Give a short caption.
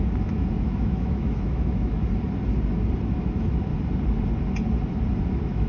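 Steady low rumble inside a Boeing 737 cabin taxiing after landing: the jet engines at idle and the airliner rolling along the taxiway, with a few faint clicks.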